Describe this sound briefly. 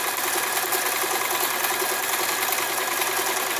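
Domestic electric sewing machine running steadily as it stitches a seam through hammock fabric.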